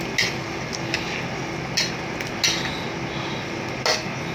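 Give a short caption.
Metal spatula stirring a saucy tofu and stink-bean mixture in a metal wok, knocking and scraping against the pan with about seven sharp, irregular clinks.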